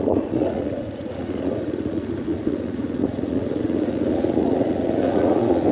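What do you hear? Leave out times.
Motorcycle riding along a road.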